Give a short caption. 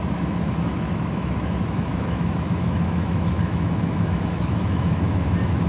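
Amtrak P42DC diesel locomotive approaching from down the line: a steady low engine drone that slowly grows louder.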